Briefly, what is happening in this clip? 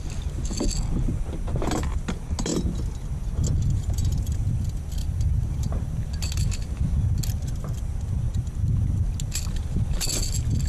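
Irregular clicks, clinks and rattles of fishing gear and the landing net as a fish is handled and unhooked in the net, over a steady low rumble.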